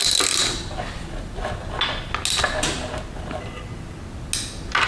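A tool on the crankshaft bolt of a 2022 Honda Grom's engine turning it over by hand toward top dead center, to check the cam timing. A brief rasp at the start, then a few scattered metallic clicks.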